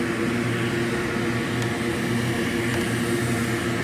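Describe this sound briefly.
Hot air rework station blowing steadily with a constant hum and airy hiss as a surface-mount MOSFET is heated off the board.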